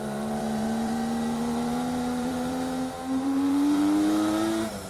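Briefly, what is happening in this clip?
Kawasaki KH250's 250cc three-cylinder two-stroke engine howling through its exhausts and three carburettors as the bike is ridden.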